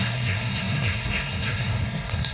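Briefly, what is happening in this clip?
Forest insect chorus: a steady high-pitched drone.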